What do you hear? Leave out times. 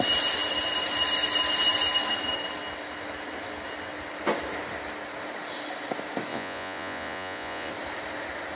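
Altar bells rung at the priest's communion give a high metallic ringing.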